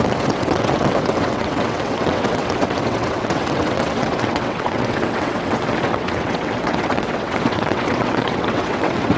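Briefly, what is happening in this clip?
Steady rain.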